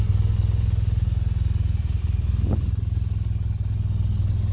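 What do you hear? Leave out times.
BMW R1200GS Adventure's liquid-cooled 1170 cc flat-twin (boxer) engine idling steadily.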